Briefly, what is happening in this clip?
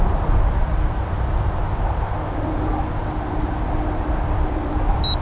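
Wind buffeting the microphone with a steady low rumble.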